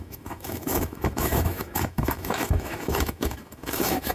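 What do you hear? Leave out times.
A cardboard box being handled and its packing tape slit open with a utility knife: scattered scrapes, taps and rustles of blade and cardboard.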